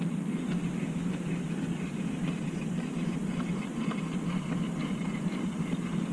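OO gauge model goods vans rolling past on the track: a steady rumble with faint light clicks from the wheels.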